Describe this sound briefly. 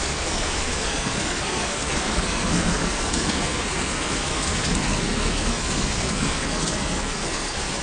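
Heavy rain falling steadily on a roof, a dense even hiss with fine ticks of individual drops.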